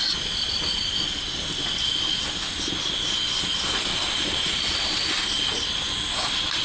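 Steady, high-pitched chirring of crickets, with a few faint clicks of a kitchen knife against a steel plate as a tomato is sliced.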